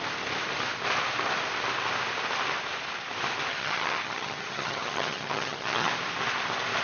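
A long string of firecrackers going off inside a clay firecracker oven: a loud, dense, unbroken crackle that starts and stops abruptly.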